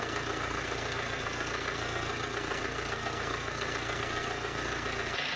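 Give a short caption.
Tractor engine idling steadily.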